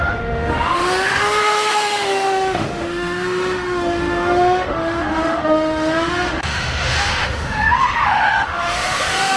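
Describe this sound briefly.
Drift car engine held high in the revs, its pitch wavering up and down, with tyres screeching and skidding.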